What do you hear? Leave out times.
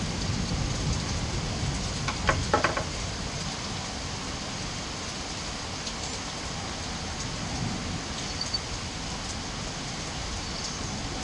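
Steady rain falling, an even hiss.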